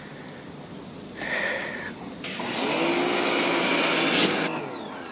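Pressure washer spraying into an AC evaporator coil to rinse out the coil cleaner: a hissing burst of about two seconds starting about halfway through, with the pressure washer's motor note rising and then falling under the spray.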